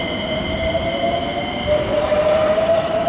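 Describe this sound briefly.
JR West 225 series electric train pulling away and accelerating.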